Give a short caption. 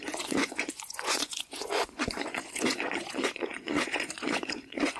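Close-miked chewing of a crunchy fried chicken drumstick in spicy sauce.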